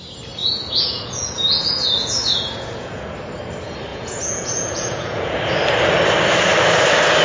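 Birds chirping in a run of short, falling chirps. Then an airplane's rushing flyby noise swells over the last two seconds or so.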